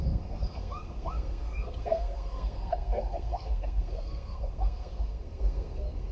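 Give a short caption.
Wind buffeting a small action-camera microphone, a steady low rumble.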